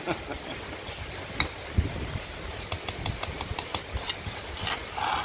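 A metal spoon scraping and knocking pounded spice paste out of a granite mortar. About two and a half seconds in comes a quick run of sharp, ringing clinks as the spoon is tapped against a dish to knock the paste off.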